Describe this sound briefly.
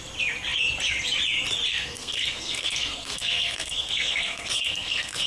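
Small birds chirping continuously in quick, short, falling chirps, over a faint steady insect drone. Scattered crisp clicks come from an onion being sliced against the blade of a boti.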